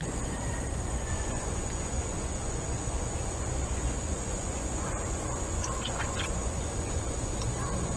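A steady high-pitched whine or trill over a low background rumble, with a few faint short clicks about five and a half seconds in.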